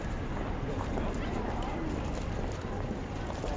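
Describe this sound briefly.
Busy pedestrian street ambience.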